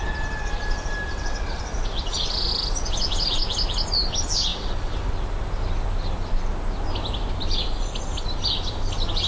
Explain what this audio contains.
Soundscapes > Urban
AMBRurl Idle countryside road with chirping birds and a rooster, Makarewa, New Zealand
Recorded 09:56 25/12/25 A road near a tree plantation in the countryside. Only one car passes on the road, though a highway is a bit further away. Insects flying past occasionally. There's plenty of birds chirping throughout such as chaffinches, sparrows, and a goldfinch in the beginning, also a rooster calling. Zoom H5 recorder, track length cut otherwise unedited.